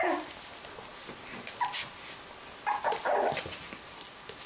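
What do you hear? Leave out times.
Three-week-old Australian Labradoodle puppies whimpering and squealing.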